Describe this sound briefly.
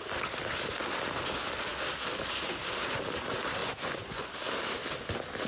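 Rustling and brushing of fabric in irregular strokes as a padded, lined dog vest is turned right side out by hand.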